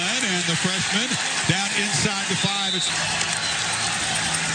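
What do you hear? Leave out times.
Television football broadcast: a commentator talking over a steady hiss of stadium crowd noise.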